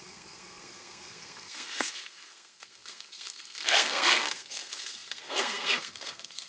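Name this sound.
crinkling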